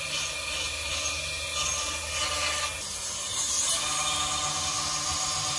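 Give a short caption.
Robot-mounted milling spindle running at speed while its small end mill cuts a relief into wood: a steady high whine over the hiss of the cut.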